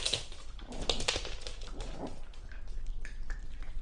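Shiba Inu puppies' paws and claws clicking irregularly on a wooden floor as they scamper about playing, with a brief hissing rustle at the start.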